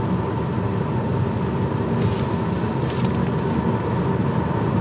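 Steady road and engine noise inside the cabin of a moving car: an even low rumble.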